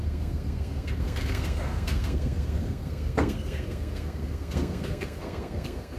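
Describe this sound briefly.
A Mercedes-Benz coach's diesel engine running as the bus drives slowly up a steel ferry loading ramp.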